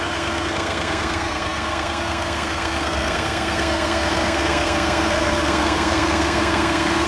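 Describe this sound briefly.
Mercedes 420SEL's 4.2-litre M116 V8 idling, still shaky from a misfire on a cylinder with low compression (about 130 psi), with automatic transmission fluid soaked into that cylinder.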